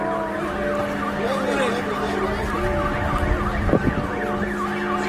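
Several car alarms set off by the earthquake, sounding together: steady wailing tones overlaid with a fast up-and-down warble, with a few voices crying out over them.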